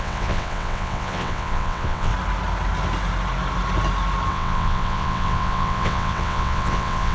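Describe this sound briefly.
Class 158 diesel multiple unit running slowly past with a low engine rumble and a steady, slightly wavering whine, growing louder as the train draws nearer.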